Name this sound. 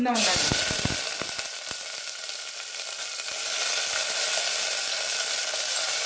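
frying food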